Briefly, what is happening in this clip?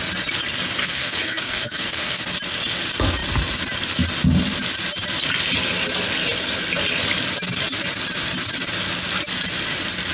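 Kitchen tap running onto raw chicken pieces being rinsed by hand in a stainless steel sink.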